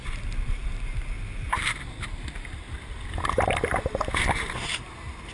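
Beer being chugged from a can held right at the microphone: gulping and glugging, loudest about three and a half to four and a half seconds in. There is a sharp knock just under two seconds in and a low rumble throughout.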